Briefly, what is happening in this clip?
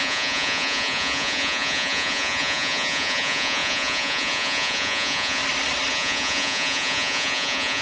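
Vertical band sawmill running steadily without load while a log is positioned on its carriage: a constant machine whine with a low steady hum and no change in pitch.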